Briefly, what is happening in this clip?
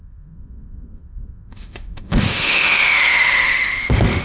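Fireworks going off: a few small pops.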